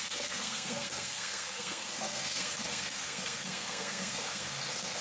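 Bathroom sink tap running steadily, water rushing and splashing into the basin as the face is rinsed after a wet shave; the flow cuts off at the very end.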